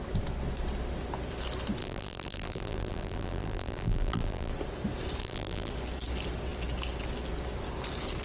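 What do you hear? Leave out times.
Close-up food and kitchen handling sounds: scattered light clicks and knocks with a few brief bursts of rustling or crunching, over a steady low hum.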